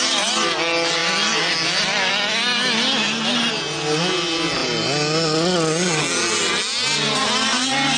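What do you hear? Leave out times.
Several fifth-scale gas RC buggies racing, their small two-stroke engines revving up and down at different pitches, overlapping.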